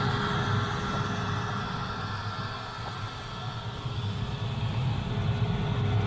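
Vehicle engine running steadily with a constant whine, dipping a little in the middle and rising again before cutting off suddenly near the end.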